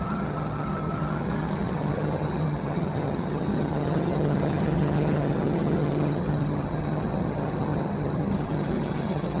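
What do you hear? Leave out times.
DJI F550 hexacopter's motors and propellers running steadily, heard from a camera mounted on the airframe.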